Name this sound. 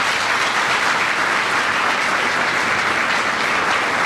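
applause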